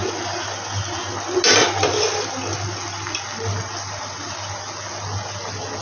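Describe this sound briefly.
Low steady hiss and hum from a kitchen cooking biryani.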